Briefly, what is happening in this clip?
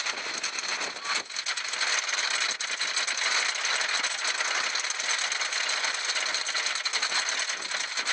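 Wooden roller coaster's chain lift and anti-rollback dogs clattering as the train is hauled up the lift hill.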